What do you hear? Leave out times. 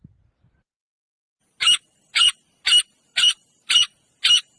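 Male grey francolin calling: a few single sharp notes.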